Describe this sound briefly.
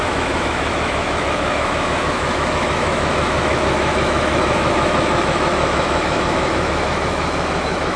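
A DE10 diesel-hydraulic locomotive's engine running loudly as it passes, towing an unpowered 103 series electric train.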